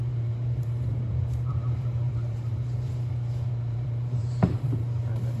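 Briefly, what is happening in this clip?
Light metallic clicks and clinks of valve spring retainers and a valve spring compressor being handled on an aluminium cylinder head, over a steady low hum.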